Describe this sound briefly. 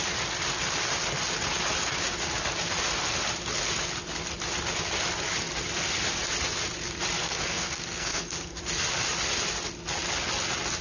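A few clicks and knocks from a glass jar as flour is poured over squid rings in a plastic bag.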